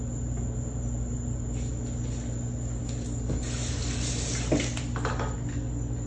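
A steady low hum, with a brief soft hiss and a couple of light taps around the middle.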